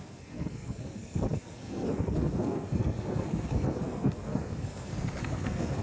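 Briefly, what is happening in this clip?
Wind buffeting the microphone of a camera riding on a mountain bike going fast downhill on a dirt trail, mixed with a steady rattle and clatter of the bike and tyres over the rough ground.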